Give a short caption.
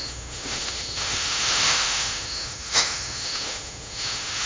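Dry, cut rice straw rustling and crackling as sheaves of harvested rice are picked up and carried through the stubble.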